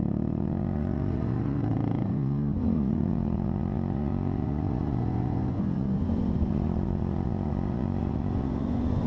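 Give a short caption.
Buell Blast's single-cylinder engine accelerating through the gears.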